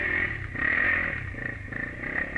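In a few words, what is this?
ATV engine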